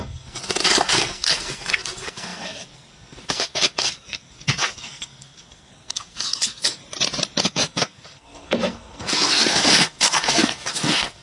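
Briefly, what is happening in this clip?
Plastic packaging crinkling and rustling as wrapped packs are handled and pushed into place. It comes in irregular bursts, with brief quieter gaps between.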